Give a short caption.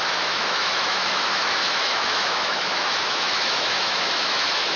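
Wind rushing over a helmet-mounted camera on a Kawasaki ZX-6R at motorway speed, with the bike's engine faint beneath.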